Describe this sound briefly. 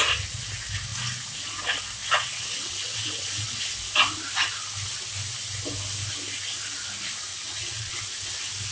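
Stir-fried vegetable hakka noodles sizzling in a non-stick pan while being tossed with a spatula: a steady hiss with irregular short scrapes and taps of the spatula on the pan.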